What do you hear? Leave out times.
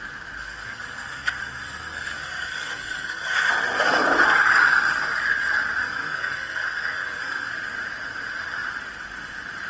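Riding noise from a bicycle-mounted camera on city streets: a steady rush of wind and road noise.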